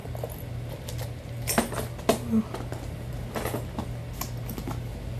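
Handling of a fishing tackle backpack: scattered light clicks and rustles of fabric, zipper pulls and plastic, a few sharper ones in the middle, over a steady low hum.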